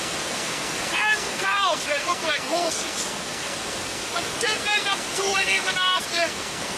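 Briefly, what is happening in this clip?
Waterfall rushing loudly and steadily, a constant even roar of falling water.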